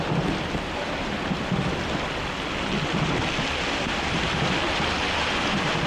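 Steady hiss of rain and wet pavement, with irregular low rumbling knocks. The hiss grows brighter from about halfway through.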